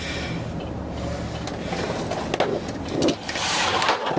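Car in motion: steady engine and road noise, with two sharp knocks about halfway and a louder rush of noise near the end.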